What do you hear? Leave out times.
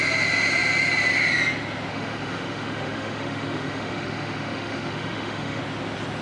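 Pigs squealing and screaming in distress inside a livestock transport truck, in three high-pitched bouts.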